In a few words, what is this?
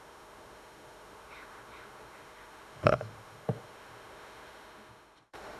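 ambience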